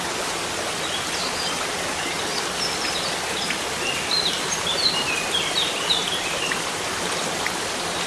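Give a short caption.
Waterfall of many thin streams spilling over a mossy rock face, a steady rushing, splashing hiss of falling water.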